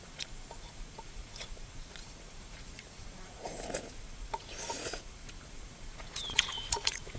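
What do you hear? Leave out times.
A person chewing a mouthful of rehydrated spaghetti, with scattered small clicks and scrapes of a hand-carved wooden fork against a stainless steel camp cup.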